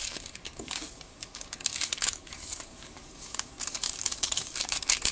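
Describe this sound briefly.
Plastic seasoning sachets crinkling as they are handled, opened and shaken out over a pot of soup.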